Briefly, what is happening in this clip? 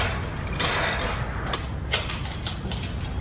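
Ratchet wrench with a 15 mm socket clicking in short strokes as it loosens a bolt on a car's exhaust.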